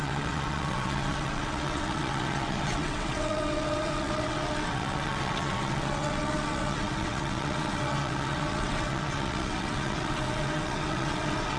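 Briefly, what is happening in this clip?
Volvo 4400 wheel loader's diesel engine running steadily under load as it pushes snow with its blade, heard from the cab: a deep drone with several steady whining tones over it.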